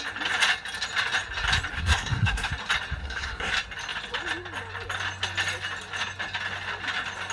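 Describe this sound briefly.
Horse-drawn metal ring roller rolling over tilled soil, its rings rattling and clattering in a continuous dense run of clicks.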